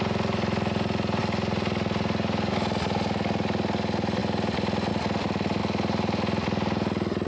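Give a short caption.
1974 Honda XL175's single-cylinder four-stroke engine running just after a kick start, freshly fired after sitting unridden for over a week. It idles steadily.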